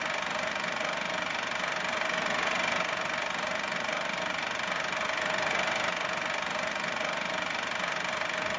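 Movie projector running: a steady mechanical clatter with a constant whine.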